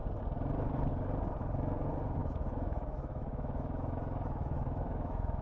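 Off-road motorcycle engine running as the bike is ridden along a rough dirt trail, heard from on board, its revs rising and falling.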